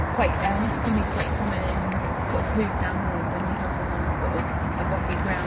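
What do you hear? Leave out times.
Indistinct voices in the background over a steady low rumble.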